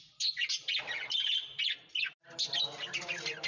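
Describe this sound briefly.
A colony of budgerigars chattering, with dense, rapid high chirps and twitters.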